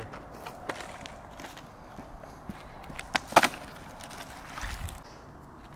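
A few short, sharp knocks over a quiet outdoor background. The loudest come as a close pair about three and a half seconds in.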